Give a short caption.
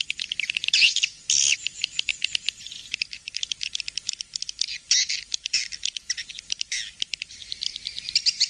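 Swiftlet lure call: a recording of swiftlets twittering, dense rapid high chirps running on without pause, thin with no low end. It is the call sound played through tweeters to draw swiftlets into a swiftlet nesting house.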